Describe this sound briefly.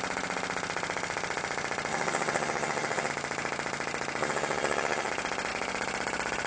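PM Research Solar Engine #3, a small flame-licker model engine, running with a rapid, even clicking beat. It is still warming up while its flame is adjusted, so it is not yet at full speed.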